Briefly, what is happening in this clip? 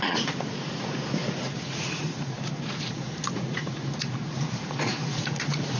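A baby sucking milk from a feeding bottle.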